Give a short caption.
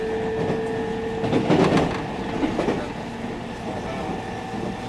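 JR Central 313 series electric train running.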